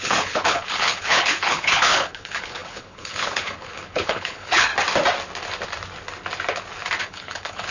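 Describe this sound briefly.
Latex modelling balloons rubbing, squeaking and crackling as a long white balloon is twisted and wrapped around a balloon sculpture.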